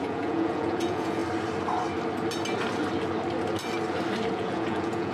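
Metal ladle stirring a thick potato-and-pea curry in a metal kadai, scraping and clinking against the pan a few times, over a steady hum.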